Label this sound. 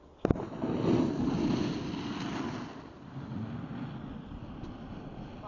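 snowboard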